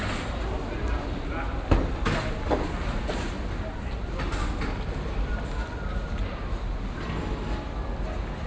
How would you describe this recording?
Walk from the Rathaus to the record shop, afternoon, the restaurants and bars prepare for the party at the evening, cars, no busses.